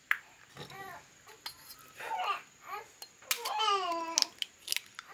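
An infant babbling and cooing in a few short high-pitched calls, the longest a falling coo about three and a half seconds in, with a few light clicks in between.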